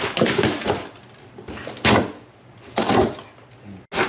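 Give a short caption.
A German shepherd pawing, scratching and pushing at a cardboard box, with irregular scraping and thumps and plastic ball-pit balls knocking about.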